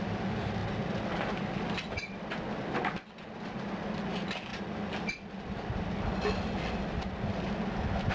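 Propane-fired melting furnace burner running with a steady rushing noise over a low hum, with a few short metallic clinks as tongs work the crucible out.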